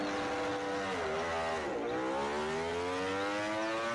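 Ducati MotoGP racing motorcycle's V4 engine running at high revs. Its pitch drops about a second in, then climbs steadily for about two seconds as the bike pulls away, and the sound cuts off suddenly near the end.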